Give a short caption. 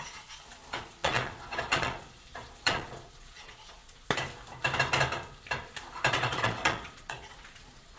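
Butter sizzling hard in a frying pan around isaki (threeline grunt) fillets, corn and bacon.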